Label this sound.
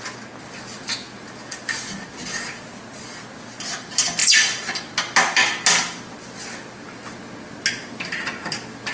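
cat scratching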